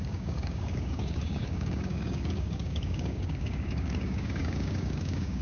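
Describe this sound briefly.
Motorcycle engine running while riding, a steady low drone.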